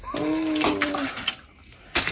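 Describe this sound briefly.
Aluminium foil crinkling and a knife cutting into a cake.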